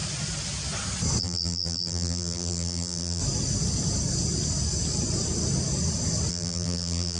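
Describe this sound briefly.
Insects chirping.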